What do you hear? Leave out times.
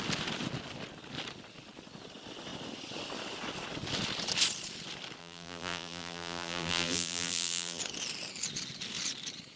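Wind buffeting the microphone of a camera on a moving vehicle: an uneven rushing hiss that swells in gusts, with the vehicle's road noise underneath.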